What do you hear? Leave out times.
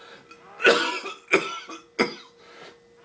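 A man coughing in repeated fits, with throat clearing: a drink has gone down the wrong pipe and he is choking on it.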